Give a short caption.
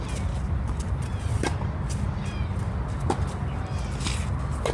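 Tennis rally.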